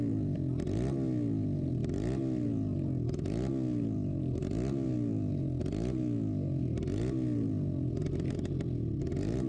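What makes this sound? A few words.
go-kart engine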